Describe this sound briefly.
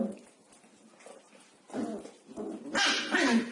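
Corgi puppies yapping and barking as they play-fight.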